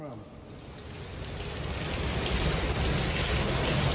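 Water from a burst pipe pouring down and splashing onto a flooded floor: a dense, steady patter and rush that grows louder. A brief voice sounds at the very start.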